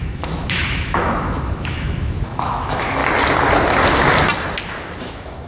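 Snooker table sounds: sharp clicks of the cue tip on the cue ball and of balls knocking together, several times. A louder spell of rustling noise comes in the middle.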